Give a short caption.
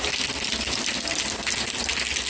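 Steady rain falling on a wet street, a constant hiss with a dense crackle of drops splashing on the pavement and puddles.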